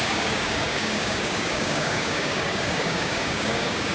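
Steady background noise of a large indoor shopping mall: an even hum and hiss with no distinct events.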